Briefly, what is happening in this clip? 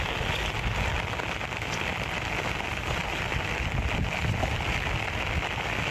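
Heavy downpour: rain falling steadily in an even, dense hiss.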